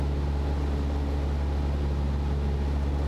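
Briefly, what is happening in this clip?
Cessna 172's piston engine and propeller running steadily in flight, heard inside the cabin as a loud, even drone with a strong low hum.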